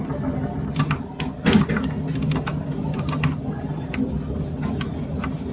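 Computer mouse clicking as faces are picked, with sharp irregular clicks, several in quick pairs, from about a second in until about five seconds in. A faint steady low hum runs underneath.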